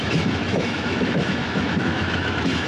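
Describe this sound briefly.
Passenger train running on the line, a steady rumble with wheels clacking over rail joints.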